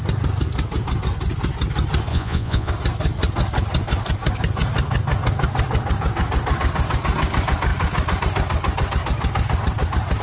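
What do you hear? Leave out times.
Single-cylinder diesel engine of a homemade công nông truck chugging steadily in an even pulse while hauling a full load of sand through mud.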